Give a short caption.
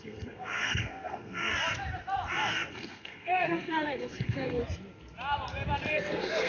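People's voices calling out and talking in two stretches.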